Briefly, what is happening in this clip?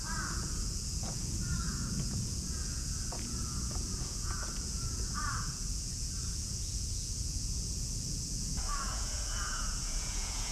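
Crows cawing in runs of several calls again and again, over a steady high hiss and a low hum.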